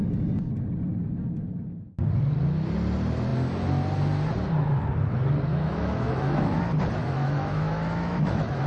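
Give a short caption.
Bugatti 8.0-litre quad-turbo W16 engine running flat out at high speed.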